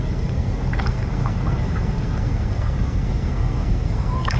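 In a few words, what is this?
sea waves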